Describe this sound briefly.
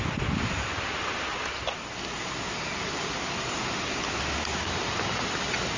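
Steady outdoor background.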